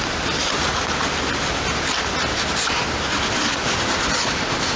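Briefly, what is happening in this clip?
Flat-bladed screwdriver scratching and digging lightly into thin craft wood, a few faint short scrapes, distressing the wood to make it look old and worn.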